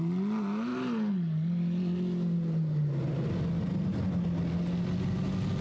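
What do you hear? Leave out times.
Lamborghini Murciélago LP670-4 SV's V12 running through an aftermarket Reiter exhaust, idling with a steady, deep note.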